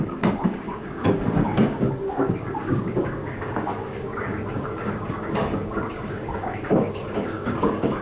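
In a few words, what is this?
bird bathing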